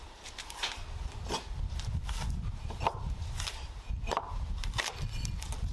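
Bark being scraped and pried off the live edge of a freshly milled wooden slab with a hand tool: a string of irregular cracking scrapes, roughly one every half second to a second.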